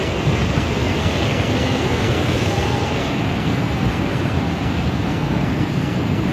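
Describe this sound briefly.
Heavy surf breaking on a rocky shore: a steady rush of waves and foam, whose tone shifts suddenly a few times.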